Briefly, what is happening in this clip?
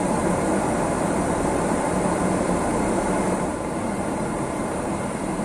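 Steady cabin noise inside a Boeing 777-300ER on the ground.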